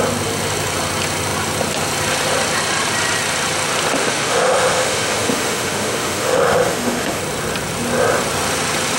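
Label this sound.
breathing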